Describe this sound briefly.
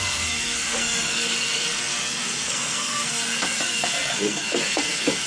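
Screwdriver working screws on a Honda Beat scooter.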